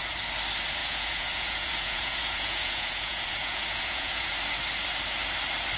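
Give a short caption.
Class A4 steam locomotive 60007 Sir Nigel Gresley blowing off steam.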